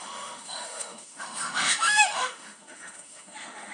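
A flock of domestic geese honking in a run of overlapping calls, loudest about two seconds in.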